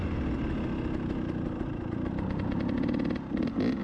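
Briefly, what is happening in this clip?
KTM 300XC-W two-stroke dirt-bike engine running on the move.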